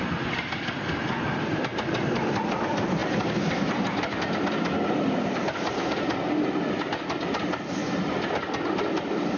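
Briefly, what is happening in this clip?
Steam train passing: the working locomotive and its coaches go by loudly.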